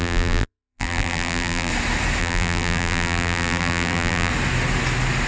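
Electric train noise at a station platform: a steady hum and rumble, cut off by a brief dropout to silence about half a second in, then a low hum that grows louder from about three and a half seconds in as another electric train approaches.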